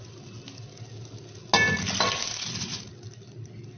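Soaked rice tipped from a bowl into a pot of simmering moong dal: a sudden splashing rush with a clink at its start, about a second in, lasting about a second. Before it, the dal simmers with a steady low hiss.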